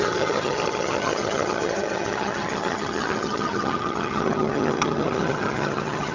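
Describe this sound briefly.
Ferrari F40's twin-turbo V8 idling steadily, with a fast even firing pulse.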